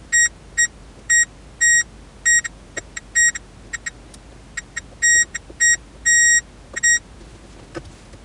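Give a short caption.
Multimeter continuity tester beeping as its probes touch the pins of a chip on a circuit board: a dozen or more steady high-pitched beeps, some short and some held longer, at an irregular pace, each sounding while the probes make an electrical connection.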